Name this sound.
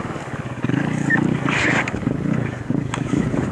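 motorcycle engine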